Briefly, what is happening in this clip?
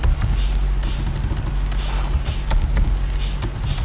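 Computer keyboard being typed on: irregular key clicks, several in quick runs, over a steady low hum.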